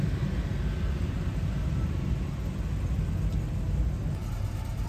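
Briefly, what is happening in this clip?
A motor vehicle's engine running with a steady low rumble.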